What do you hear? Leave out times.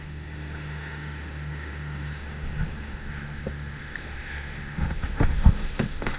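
Handling noise from a spinning rod and reel worked right beside the camera in a kayak.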